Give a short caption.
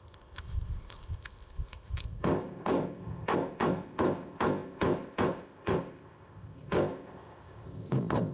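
Hammer blows on the wooden board siding of a chicken coop, fastening poultry netting to the wall.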